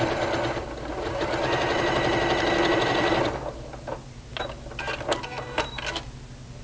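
Sewing machine stitching a dart, running steadily with a brief ease about half a second in, then stopping a little before halfway through. After it stops there are a few light clicks and taps as the fabric piece is lifted off the machine.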